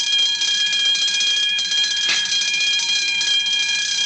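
Electric alarm bell ringing continuously, a steady, high, metallic ring. One sharp knock sounds about two seconds in.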